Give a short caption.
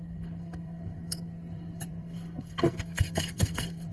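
Scattered clicks and taps of metal kitchen tongs and food being set down on a ceramic plate as a salad is plated, with a few quick clusters of taps. A steady low hum runs underneath.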